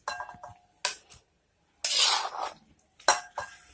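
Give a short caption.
Metal spoon scraping around a wok-like cooking pan and clinking against a glass bowl as thick chicken curry is spooned out: about ten irregular scrapes and clinks, several ringing briefly.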